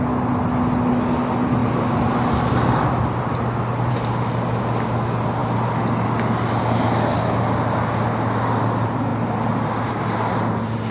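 Steady road traffic noise with a low, even hum underneath and a few faint clicks.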